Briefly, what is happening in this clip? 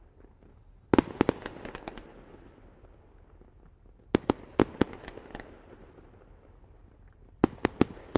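Fireworks display.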